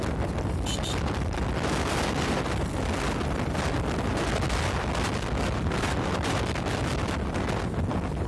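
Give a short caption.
Wind rushing over the microphone of a motorcycle riding at speed, with road and engine noise beneath, loud and steady throughout.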